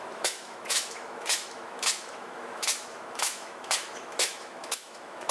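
Finger-pump spray bottle misting onto a sheet of paper: a quick hissing spritz about twice a second, eleven in all.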